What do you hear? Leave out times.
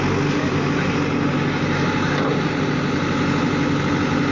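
JCB 3DX backhoe loader's diesel engine running steadily under load while the backhoe digs soil and swings to a dump truck.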